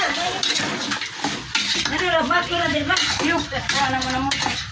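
Chicken pieces being stirred in a rice-cooker pot with a utensil, which scrapes and clinks against the pot while the meat sizzles.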